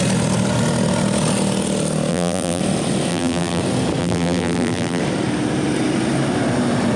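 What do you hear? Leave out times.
Road traffic: motor vehicle engines running as motorcycles and pickup trucks pass along the street.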